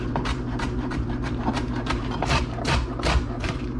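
Knife dicing lettuce on a cutting board: a quick run of about a dozen uneven chops, roughly three a second.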